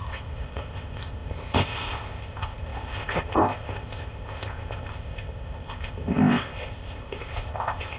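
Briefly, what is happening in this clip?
Knife and fork on plates as steak is cut: scattered clinks and scrapes.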